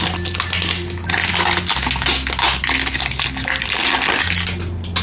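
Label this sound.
plastic wrapper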